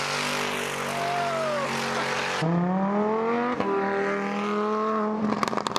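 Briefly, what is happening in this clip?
High-performance cars accelerate hard past one after another, each engine revving up through its gears in rising sweeps.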